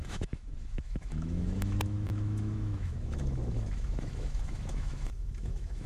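Off-road SUV engine heard from inside the cab as it pulls along a rough track. It picks up and rises in pitch about a second in, then eases off a couple of seconds later. Knocks and rattles of the body over the ruts, with branches brushing along the side, sit over a steady low rumble.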